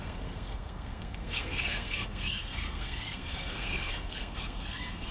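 Small birds chirping and twittering, many short high calls overlapping, over a steady low rumble.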